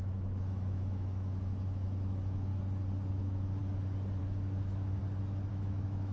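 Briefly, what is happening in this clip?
Interior of a 1970 Chevrolet 2500 pickup driving: a steady low engine hum with road and tyre noise.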